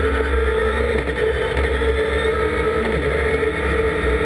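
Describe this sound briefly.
Dacia Duster rally race car heard from inside the cabin, its engine revving hard and rising and falling in pitch through gear changes.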